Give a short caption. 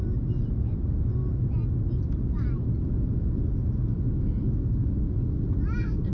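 Airbus A330-200 cabin noise heard from a window seat over the wing during the final approach, touchdown and rollout: a loud, steady rumble.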